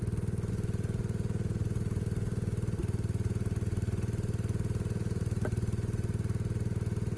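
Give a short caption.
1975 Case 224 garden tractor's engine running steadily at a constant speed, driving the hydraulic pump of a homemade log splitter. A few faint sharp clicks sound over it.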